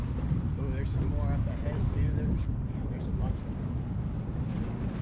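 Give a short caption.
Steady wind buffeting the microphone on a small boat out on open water, with water washing around the hull underneath.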